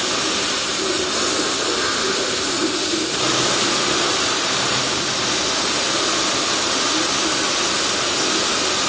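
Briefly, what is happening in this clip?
MIG welding arc running continuously along a steel I-beam seam, a steady hiss.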